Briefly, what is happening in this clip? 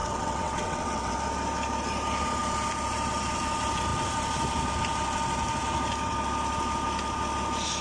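New Holland Ghazi tractor engine running steadily under load, turning a tubewell pump by pulley, with water gushing from the discharge pipe. A steady high whine runs through it.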